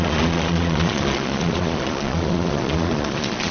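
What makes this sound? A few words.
thunder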